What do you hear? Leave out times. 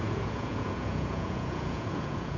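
Steady street traffic noise: a low engine hum under a wash of road noise.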